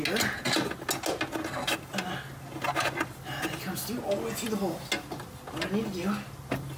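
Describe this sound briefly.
Scattered light metallic clicks and taps of hands and tools working parts in a car's engine bay while a clutch master cylinder is being fitted, with quiet murmured voices in between.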